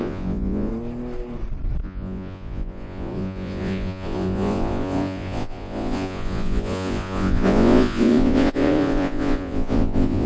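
Several racing engines revving hard, their pitch climbing over and over in short rising runs as the vehicles accelerate, with one note held longer near the end.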